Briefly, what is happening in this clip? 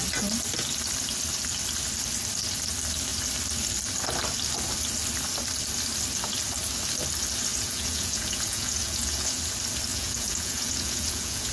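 Chopped onion, garlic and tomato sizzling in oil in a nonstick frying pan, a steady crackling hiss, with a few brief scrapes of a plastic slotted spatula against the pan.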